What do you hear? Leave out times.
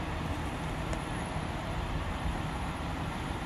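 Steady low rumble of a mobile crane's diesel engine running.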